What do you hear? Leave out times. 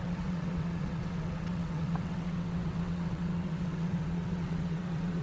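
Steady hum of running kitchen machinery: an even fan-like rush with a constant low tone underneath.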